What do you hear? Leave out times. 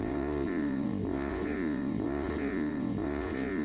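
TVS Apache RTR 200 4V's single-cylinder engine, breathing through an aftermarket full-system exhaust, revved repeatedly towards about 6,000 rpm.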